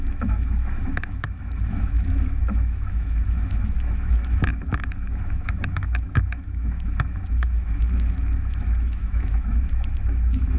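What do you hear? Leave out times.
Strong wind buffeting the microphone of a GoPro on a 29er skiff sailing fast in heavy air, over the rush of water along the hull.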